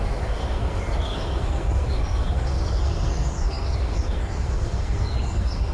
Soundscapes > Nature
A recording from a recent visit to Macclesfield Forest. Morning time.